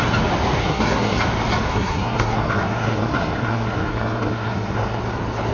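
Tail of a steel freight train passing on the rails: the last wagons' wheels clank over rail joints a few times in the first two seconds, then the rumble trails off slightly as the train moves away.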